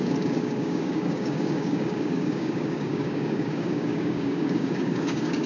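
Steady cabin noise inside an Airbus A321-100 airliner on its approach: the even rush of engine and airflow noise with a steady hum held underneath.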